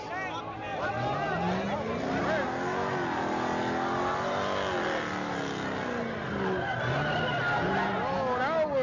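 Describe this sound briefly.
A car doing a burnout: the engine revs up and down again and again while the rear tyres squeal and spin, with the crowd shouting over it.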